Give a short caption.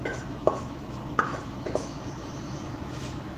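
A spoon scraping and tapping against a frying pan in a series of light clinks as food is scraped out into a bowl.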